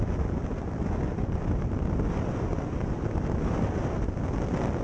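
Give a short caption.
Wind rushing over the microphone of a camera on a Honda Transalp motorcycle riding at road speed, with the engine and tyre noise blended underneath.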